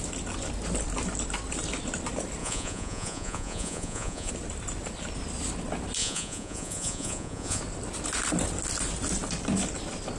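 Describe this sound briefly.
Close-miked mukbang eating sounds: soft chewing and mouth noises of someone eating chole bhature.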